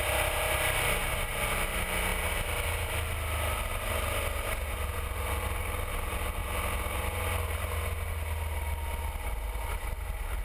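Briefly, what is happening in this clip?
BMW R1200RT motorcycle's flat-twin boxer engine running under way, its pitch rising and falling with throttle and gear changes through the bends. Heavy wind rumble on the microphone runs underneath it.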